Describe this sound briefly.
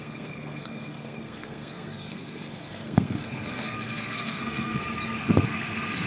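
Small birds chirping over a faint steady hum.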